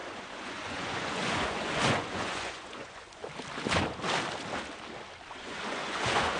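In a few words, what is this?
water waves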